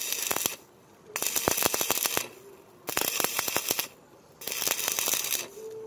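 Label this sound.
welding arc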